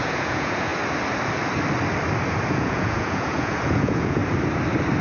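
Fast mountain river rushing over rocks in white-water rapids, a steady noise of water, with wind buffeting the microphone now and then.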